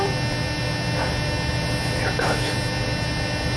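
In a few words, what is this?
hum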